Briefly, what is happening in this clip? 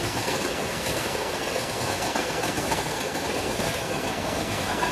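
Freight cars of a CSX train rolling past: a steady rumble and clickety-clack of steel wheels over the rail joints.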